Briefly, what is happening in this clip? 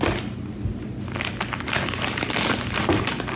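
Shiny plastic blind-bag packet of a Hot Wheels Monster Truck Minis surprise pack crinkling as it is handled and worked open by hand, in irregular bursts with short pauses.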